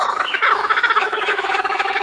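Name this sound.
animal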